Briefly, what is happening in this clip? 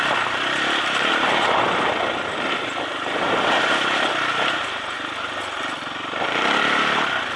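Sherco enduro motorcycle engine running under way.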